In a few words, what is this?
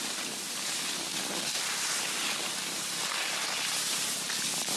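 wind and skis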